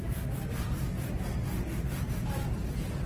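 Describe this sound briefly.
Shoe-shine brush scrubbing back and forth over a black leather shoe in quick, even, repeated strokes.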